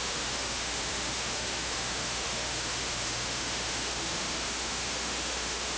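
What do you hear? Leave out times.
Loud, steady static hiss with a low hum beneath it, unchanging throughout, covering any sound from the game.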